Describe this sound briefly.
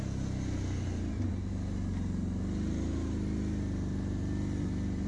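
Kawasaki Brute Force 750 ATV's V-twin engine running under the rider, its pitch rising and falling again and again as the throttle is opened and eased over rough offroad ground.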